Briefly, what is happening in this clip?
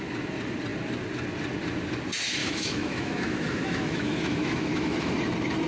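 A train hauled by ALCO WDM3A diesel locomotives with 16-cylinder ALCO 251 engines passing close by.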